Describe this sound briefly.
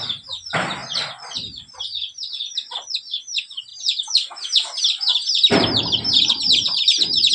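Birds chirping in a dense, steady high-pitched chorus.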